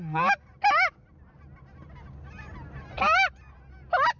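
Canada goose honks, loud and close: a low note breaking up into a high honk near the start, then two more single high honks about 3 and 4 seconds in.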